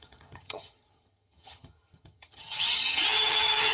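DeWalt cordless drill/driver spinning up about two-thirds of the way in, rising in speed as it starts, then running steadily. A few light clicks and handling knocks come before it.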